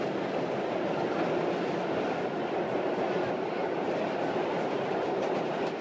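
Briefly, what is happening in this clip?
Vintage 1930s-era subway car running at speed, heard from inside the car: a loud, steady rumble of wheels on rails with clickety-clack.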